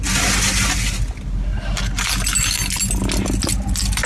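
Car keys jangling and clinking in the hand, a scattered run of small metallic clicks, after a short rustle in the first second.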